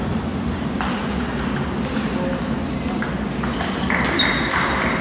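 Table tennis ball clicking sharply off the bats and the table in a short rally, a few clicks in the second half. Underneath runs the steady murmur of a large hall with voices.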